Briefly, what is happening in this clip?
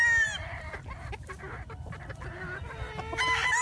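Gamefowl roosters crowing several times in loud spells, with chickens clucking between the crows.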